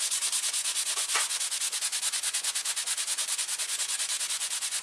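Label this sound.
leather buffing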